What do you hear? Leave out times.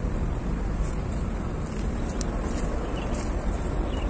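Steady, high-pitched, unbroken chirring of insects in the evening.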